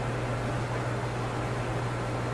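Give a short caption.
Steady machinery hum: a constant low drone under a broad even hiss, with no distinct events.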